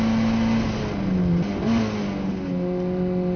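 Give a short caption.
Formula Ford single-seater's four-cylinder engine at race pace, heard from the car itself. The revs climb under full throttle and drop at each gear change.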